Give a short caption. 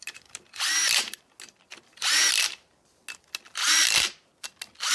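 Cordless impact wrench hammering the ring-gear bolts onto a limited-slip differential carrier in about twenty short bursts, with silent pauses between.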